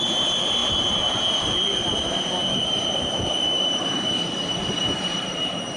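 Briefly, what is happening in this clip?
A siren wailing slowly up and down over the drone of the Air Tractor AT-802's turboprop engine.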